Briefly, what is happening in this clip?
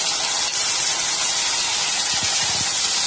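Oil sizzling steadily in a steel kadai as garlic, curry leaves, green chillies, red chilli powder and freshly added red chilli sauce fry in it.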